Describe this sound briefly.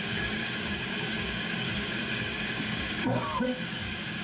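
Bathroom sink tap running steadily.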